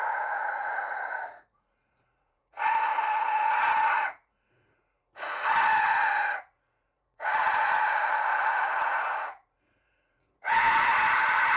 Sound effects > Objects / House appliances
WHSTMech-Blue Snowball Microphone, CU Aztec Death Whistle Nicholas Judy TDC
An aztec death whistle.